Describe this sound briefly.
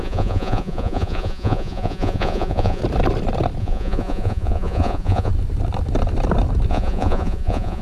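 Bicycle ridden over a bumpy mown hay field: a steady rumble from the tyres over rough ground, full of rattles and knocks from the loaded bike, with wind buffeting the bike-mounted microphone.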